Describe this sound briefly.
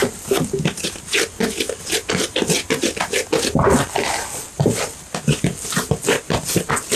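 Yeast bread dough being torn, shaped and pressed by hand in a floured wooden dough trough: a run of small sticky clicks and crackles.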